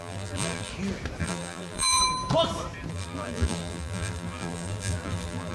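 Boxing ring bell struck to start round one: a sharp ding about one and a half seconds in that rings briefly and cuts off, followed by a second, softer strike about half a second later.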